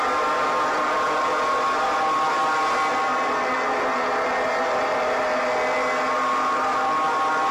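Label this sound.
drone music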